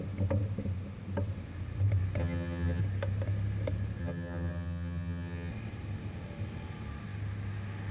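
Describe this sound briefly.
Car engines idling close behind a stopped bicycle, a low steady hum.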